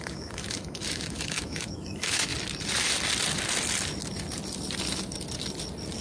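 Plastic sheeting crinkling and rustling as it is handled and wrapped. There is a sharp crackle about two seconds in, then a longer spell of crinkling for about a second.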